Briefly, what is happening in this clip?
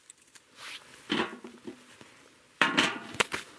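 Metal mesh grill grate set down over a metal fire ring.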